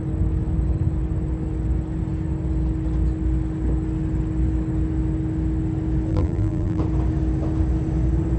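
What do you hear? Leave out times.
A steady machine hum holds one even pitch throughout, over an uneven low rumble.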